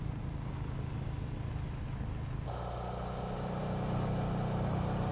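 Honda Transalp XL700V's V-twin engine running at a steady cruise, with wind and road noise. About three seconds in the sound changes abruptly to a steadier, higher-pitched drone as the recording switches to another camera.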